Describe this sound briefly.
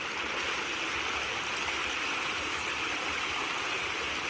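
Creek water pouring steadily through a narrow gap into a bamboo cage fish trap, an even rushing.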